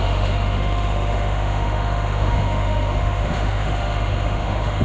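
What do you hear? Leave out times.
Massey Ferguson 260 tractor's three-cylinder diesel engine running steadily under load as it pulls a five-tine chisel plough through dry soil.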